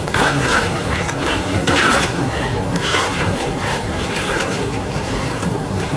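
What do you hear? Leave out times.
Belgian Malinois puppy being handled on a hardwood floor.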